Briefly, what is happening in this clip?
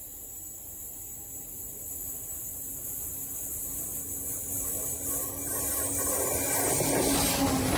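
Euro City express train hauled by a PKP Intercity EP09 electric locomotive approaching at speed and passing directly overhead, heard from between the rails. A hiss from the rails and a steady low hum grow steadily louder.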